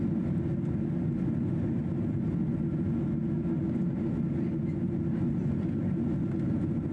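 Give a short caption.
Steady cabin noise inside a Boeing 777-200ER airliner in flight: the deep rush of airflow and its Rolls-Royce Trent 895 engines, with a faint steady whine above it.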